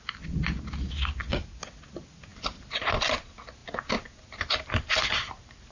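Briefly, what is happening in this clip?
Folded paper units of a modular origami cube being handled and worked with a plastic telephone card as a paper sticker unit is fitted in: an irregular run of small crisp clicks and crackly paper rustles.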